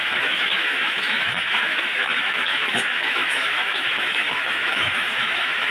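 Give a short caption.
Steady rain falling on tiled roofs and a wet lane, a constant hiss with scattered sharp taps of drips at irregular moments.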